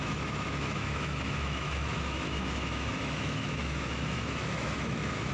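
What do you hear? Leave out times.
Heavy tractor-trailer hauling an oversize load on a multi-axle trailer, its diesel engine and tyres running with a steady rumble amid road traffic noise.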